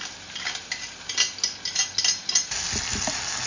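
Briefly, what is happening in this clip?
Sliced onion and chili frying in oil in a non-stick pan, stirred with a wooden spatula: irregular scraping and knocking of the spatula against the pan over a light sizzle.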